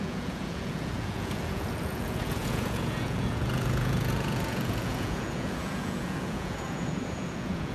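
Road traffic running on a city street: a steady rumble, with one vehicle's engine hum louder as it passes about three and a half seconds in.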